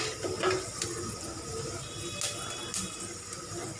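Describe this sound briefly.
Slotted steel spoon scraping and tapping against an aluminium kadai as chana dal and urad dal are stirred while roasting in oil: faint, scattered clicks.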